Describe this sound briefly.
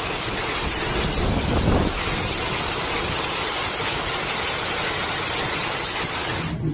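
Storm wind and heavy rain.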